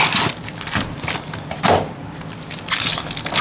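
Plastic wrapper of a trading-card pack crinkling and tearing as it is ripped open by hand, in several rustling bursts with a sharp snap about one and a half seconds in.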